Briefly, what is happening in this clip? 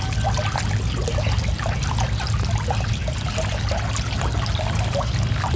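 Many farmed frogs feeding on floating pellets in shallow water: a dense, irregular patter of small splashes and snaps, with a low steady hum underneath.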